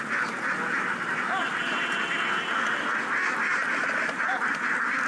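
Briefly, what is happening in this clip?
A flock of ducks quacking together in a continuous, dense chorus of overlapping short calls.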